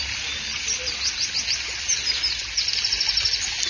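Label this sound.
fish splash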